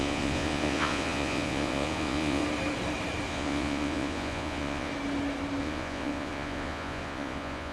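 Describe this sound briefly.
NS VIRM double-deck electric train passing by.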